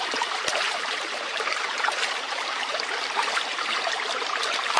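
Shallow stream running over rocks, a steady rushing babble, with small splashes as hands rinse a mud-caked leather pistol holster in the current.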